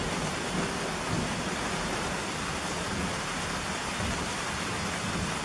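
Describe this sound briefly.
Heavy thunderstorm.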